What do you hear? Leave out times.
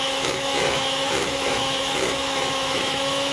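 Electric hand mixer whipping milk and powdered whipped-cream mix in a plastic bowl, beating it stiff.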